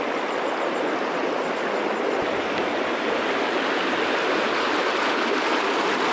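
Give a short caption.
Shallow mountain river running over a pebbly riffle.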